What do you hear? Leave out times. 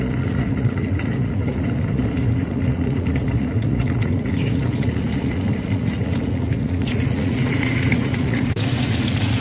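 Marinated fish pieces shallow-frying in hot oil in a nonstick pan.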